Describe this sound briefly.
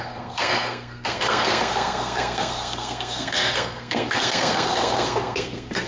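Heelys (wheeled sneakers) rolling and scuffing across a ceramic-tiled floor, with irregular footsteps and sharp clacks of the shoes against the tile.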